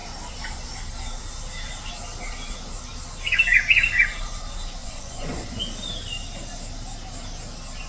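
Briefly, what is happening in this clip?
Birds calling: scattered chirps.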